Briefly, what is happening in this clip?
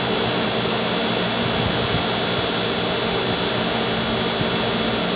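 Steady mechanical hum at a constant pitch, like a running air-conditioning unit or fan.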